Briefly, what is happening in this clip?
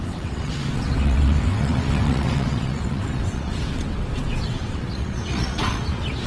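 A garbage truck's diesel engine rumbling down the street, with scattered clanks and a few faint bird chirps.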